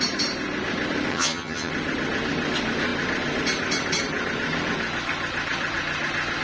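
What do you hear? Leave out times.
Band sawmill running steadily, its blade cutting through a log of African acacia on the carriage, over a constant low engine hum. A few sharp knocks stand out here and there.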